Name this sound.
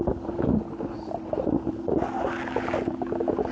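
squishy toy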